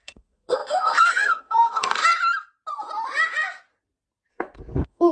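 A person laughing in several bursts, ending in a run of evenly paced 'ha-ha-ha' laughs. A short low thump comes shortly before the last run.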